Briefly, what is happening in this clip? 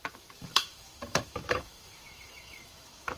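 Water poured from a plastic cup splashing onto seasonings in a plate as they are rinsed by hand.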